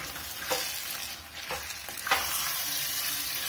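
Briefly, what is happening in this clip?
A pot of sangri sizzles steadily.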